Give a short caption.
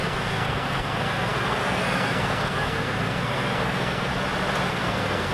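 Off-road vehicle engine revving hard, its pitch dropping and climbing again several times, as a Niva-bodied swamp buggy on big low-pressure tyres struggles through slippery mud. The tyres lack the tread to grip.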